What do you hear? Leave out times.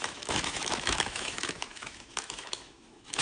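A folded paper instruction manual being unfolded and handled, with irregular crinkling and rustling of the paper.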